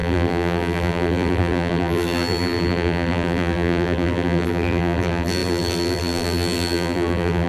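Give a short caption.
Empty rock gondola cars of a freight train rolling past: a steady rumble of steel wheels on rail, broken several times by brief high-pitched wheel squeals.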